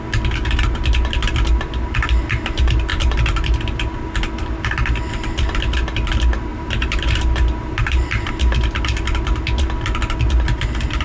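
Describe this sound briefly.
Typing on a BM43 40% mechanical keyboard fitted with Ms Piggy switches.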